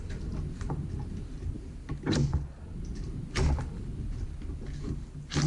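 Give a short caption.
Handling noise from stripping old cord out of a wooden canoe seat frame: an irregular run of knocks, thunks and rustling, with sharp clicks as the cord is cut with small snips.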